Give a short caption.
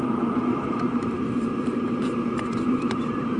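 Diesel heater exhaust running steadily out through two small stainless silencers daisy-chained on the exhaust pipe: a continuous drone with a low hum in it.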